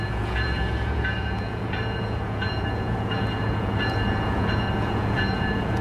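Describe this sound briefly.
Diesel switcher locomotive running at low throttle, a steady low engine drone.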